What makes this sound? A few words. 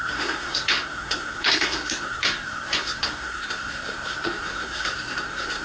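bicycle wheel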